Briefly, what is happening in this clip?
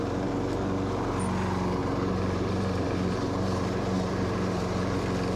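Toro Personal Pace self-propelled lawn mower's Briggs & Stratton 190cc engine running steadily at constant speed while mowing grass.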